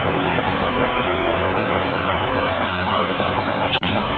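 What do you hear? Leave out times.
Motorcycle riding in traffic: engine running with heavy wind rush on the handlebar camera's microphone, the engine pitch shifting as it slows.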